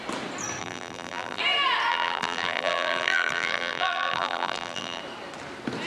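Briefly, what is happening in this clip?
Basketball bouncing on a hardwood gym floor, with sneaker squeaks and players' voices echoing in a large gym.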